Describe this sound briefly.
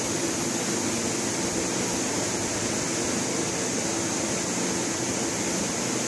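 Steady, loud running noise of textile factory machinery: an even hiss, strongest in the high range, over a faint low hum, with no breaks or changes.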